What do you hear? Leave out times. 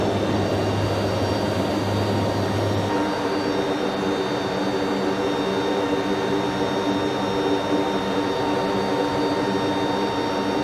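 Steady turbine whine and hum of an MC-130J Commando II heard from inside its cargo hold, with several held tones over a low drone.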